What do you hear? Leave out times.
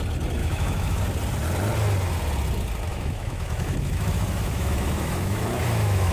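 1974 Volkswagen Type 2 Weekender's air-cooled flat-four engine running with the rear engine lid open, revved up and let back down several times.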